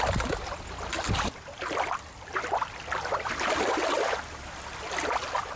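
Shallow river water splashing and sloshing as a plastic toy shark is swished through it, cut off about a second in by a stretch of swelling underwater water noise, with splashing coming back near the end.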